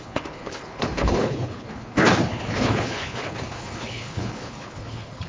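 A few light knocks, then a low thud, then one heavy slam about two seconds in that rings on for about a second.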